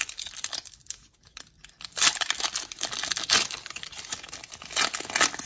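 Foil wrapper of a 1995 Fleer Metal Football card pack being torn open by hand. There are a few sharp crackles at first, then dense crinkling from about two seconds in.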